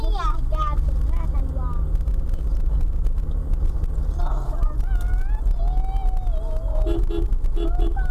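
Steady low rumble of engine and road noise inside a moving car's cabin, with a person's voice rising and falling over it. A few short tones sound near the end.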